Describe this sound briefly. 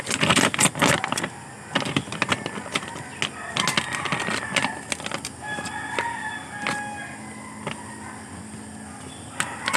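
Metallized foil snack wrapper crinkling and rustling as it is cut with scissors, in clusters of sharp crackles and snips.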